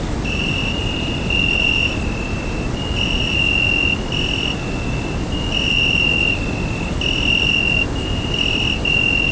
La Roque-sur-Cèze, France - gri
grillons vignes grenouilles tente nuit rivière
3 August 2013